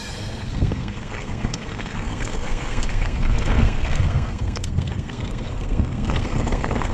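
A GT Aggressor Pro mountain bike's tyres rolling over wet pavement and then gravel: a steady crackling hiss with scattered small clicks, swelling for a couple of seconds early in the ride.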